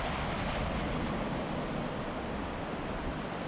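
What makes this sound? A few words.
ocean waves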